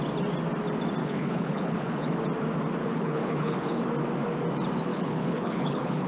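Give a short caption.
Steady rushing of a river current, with faint high bird chirps scattered through and a faint hum that comes and goes.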